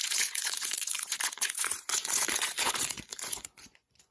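A 2019 Donruss Optic baseball card pack's foil wrapper being torn open and crinkled by hand: a dense crackling rustle that stops about three and a half seconds in.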